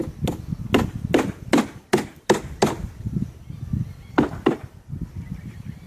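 A run of sharp chopping strikes, about two and a half a second: eight in a row, then two more after a pause of about a second and a half, over a low rumble.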